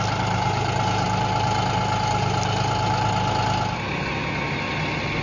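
John Deere compact tractor's diesel engine running steadily at low revs while its front loader handles a log, with a steady whine over the engine note. About four seconds in the sound shifts to a quieter, different engine note.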